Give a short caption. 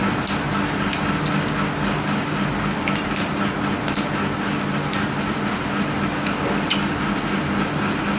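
Cooked shrimp shells being peeled by hand: a handful of short, sharp crackles scattered through, over a steady low hum.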